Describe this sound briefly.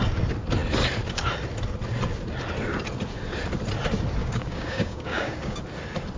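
Full-suspension mountain bike, a retro Mongoose Amplifier II, riding over a rough dirt trail: an irregular run of knocks, clicks and rattles from the bike over bumps, over a steady low rumble of tyres and wind on the microphone.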